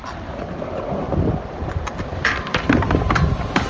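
Stunt scooter wheels rolling on concrete, a steady gritty rumble, with several sharp knocks and clicks in the second half.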